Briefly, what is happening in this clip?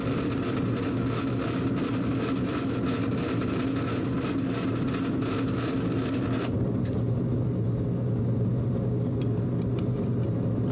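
Drill press motor running with a steady hum while a twist drill bores a tap-drill hole for 10-32 threads into a metal block.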